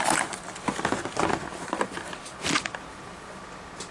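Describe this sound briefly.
Plastic shrink wrap being torn and crinkled off a sealed cardboard box of trading cards.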